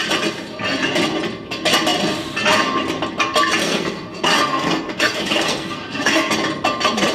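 Reverse hyperextension machine being worked for reps: its weighted swinging arm and loaded plates give off repeated sharp metallic clanks and clinks, roughly one to two a second.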